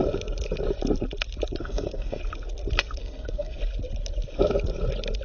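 Water bubbling and gurgling irregularly, with a steady low hum underneath.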